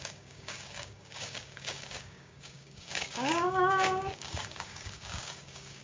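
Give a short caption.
Plastic cling wrap being pulled off and crinkled by hand: irregular crackles and rustles throughout.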